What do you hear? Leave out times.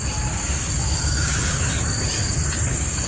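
A rooster crowing faintly, over a steady high-pitched drone.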